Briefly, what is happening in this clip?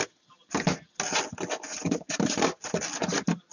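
A cardboard case of trading-card boxes being opened and handled: irregular scratching, scraping and tearing of cardboard and tape, with a few dull knocks.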